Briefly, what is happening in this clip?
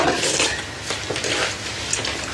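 Crockery and cutlery clinking and knocking lightly as things are handled in a kitchen.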